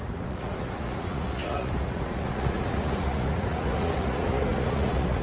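Street traffic noise: a steady rumble of passing vehicles that grows a little louder through the middle.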